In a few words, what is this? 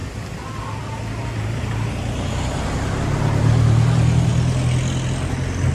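motor vehicle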